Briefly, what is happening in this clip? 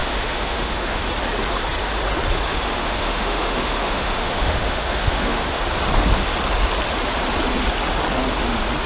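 Steady rush of flowing river water, with a few faint knocks scattered through it.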